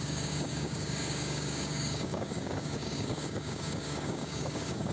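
Tow boat's engine running steadily with wind buffeting the microphone; the engine's low tone fades about two seconds in, leaving mostly wind and water noise.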